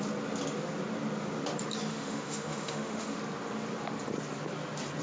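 Elevator car running with a steady low hum, with a few faint clicks and knocks.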